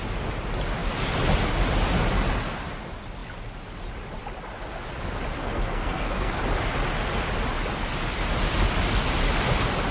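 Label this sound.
noise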